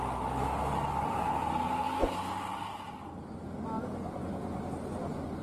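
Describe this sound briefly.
Heavy diesel trucks climbing a steep hairpin bend, their engines labouring under load in a steady low drone.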